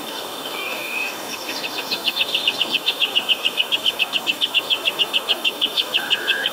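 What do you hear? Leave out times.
Bog birds singing.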